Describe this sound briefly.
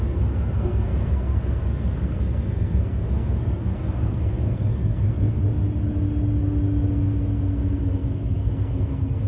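Forchbahn metre-gauge railcar running on the track, heard from the driver's cab.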